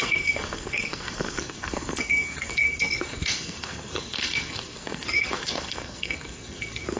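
Footsteps on dry forest leaf litter with small metal clinks ringing from carried camping gear, over a steady high-pitched drone of cicadas.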